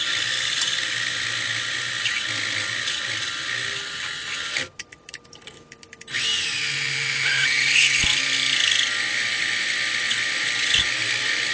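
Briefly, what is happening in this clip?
Mini-lathe running while a large twist drill in the tailstock bores into a steel bolt turning in the chuck: a steady machine whine with cutting noise.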